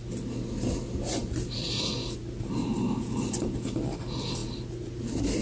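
Soft rustling and scraping of trading cards being handled and laid down on a tabletop, with a few louder rustles and taps near the end.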